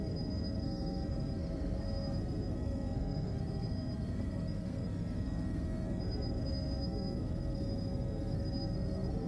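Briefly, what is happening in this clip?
Helicopter in cruise, heard from inside the cabin: a loud, steady rumble of engine and rotor noise with a constant high turbine whine over it.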